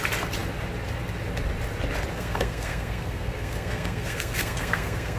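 A hand swishing and stirring soapy water in a basin to work up a lather: soft, faint sloshing with small scattered splashes.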